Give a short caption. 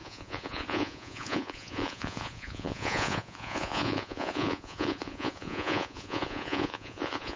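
Someone biting and chewing a block of frozen shaved ice dusted with matcha powder: rapid crisp crunching throughout.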